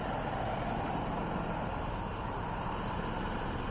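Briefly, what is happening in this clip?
Steady engine hum of an idling vehicle, even throughout.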